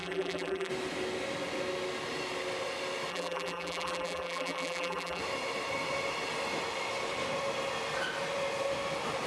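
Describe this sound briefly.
Container freight train hauled by an EF81 electric locomotive running through a station: the steady rumble and clatter of wheels on rail as the long line of container wagons goes by. A steady tone runs over the rumble.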